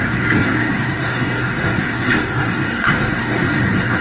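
A few short, sharp knocks of wooden pieces being set down and handled on the metal bandsaw table, the loudest about three seconds in, over a steady faint hum.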